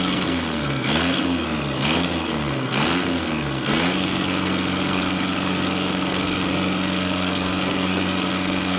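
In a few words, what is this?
diesel engine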